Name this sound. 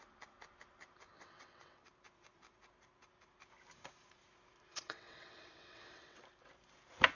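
felting needle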